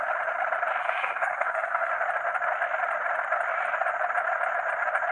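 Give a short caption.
A dense chorus of frogs calling continuously, overlapping into a steady wall of sound, with a faint high steady trill of crickets behind it.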